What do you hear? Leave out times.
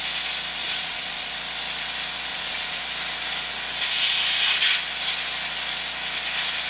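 Steady hiss of an air blast aimed at the cutter while a CNC mill cuts a pin hole through a steel AR-15 gas block and barrel. The hiss swells briefly a few times.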